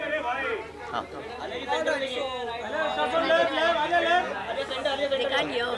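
Several people talking over one another at once: a dense babble of overlapping voices.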